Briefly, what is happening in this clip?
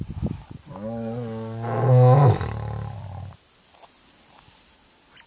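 Male lion roaring.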